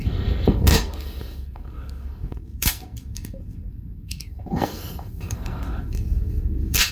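Microtech Scarab 2 double-action out-the-front automatic knife firing and retracting its spring-driven blade with the thumb slide: three loud, sharp snaps, about half a second in, about two and a half seconds in, and near the end, with a fainter click just before the first.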